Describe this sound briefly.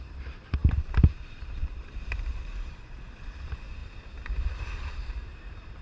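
Skis sliding and scraping over packed, groomed snow, with wind buffeting the camera's microphone.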